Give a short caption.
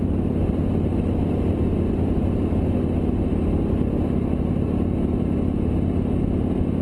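Victory High-Ball motorcycle's V-twin engine running at a steady cruise, its even note over a steady haze of road noise.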